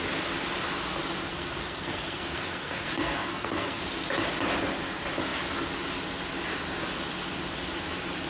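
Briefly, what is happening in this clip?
Potato chunks and flat beans sautéing in spiced oil in a nonstick pot, a steady sizzle.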